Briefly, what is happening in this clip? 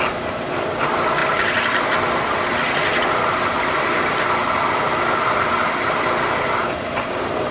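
Bridgeport vertical mill running under load as a 3/4-inch counterbore cuts into a steel bar: a steady scraping cutting noise over the machine's hum.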